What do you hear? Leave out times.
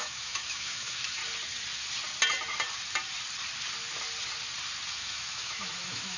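Pork pieces sizzling in oil in a wok, a steady high hiss, while a metal spatula stirs and turns them, clicking and scraping against the pan several times.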